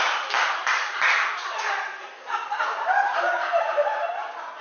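Hand clapping close to the microphone, about six uneven claps in the first two seconds, over spectators' chatter that carries on afterwards.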